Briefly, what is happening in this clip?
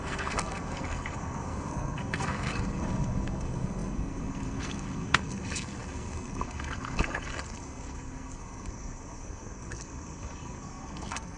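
Sea kayak being paddled: irregular splashes and drips as the paddle blades dip and lift from the water, over a steady low rumble.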